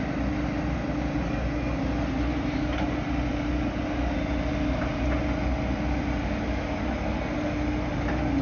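Hydraulic excavators' diesel engines running steadily at a construction site, a continuous rumble with a steady hum, with a few faint knocks.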